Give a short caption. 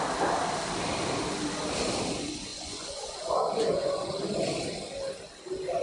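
A steady rushing hiss, with faint indistinct voices underneath that come and go.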